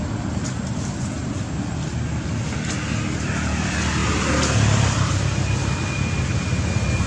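Low, steady engine rumble of passing motor traffic, swelling louder about halfway through.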